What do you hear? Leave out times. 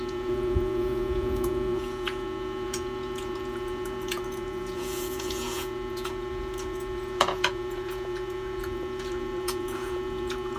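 A steady electrical hum runs throughout, with scattered light clicks of forks against plates while people eat noodles.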